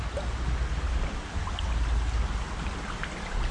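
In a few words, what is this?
wind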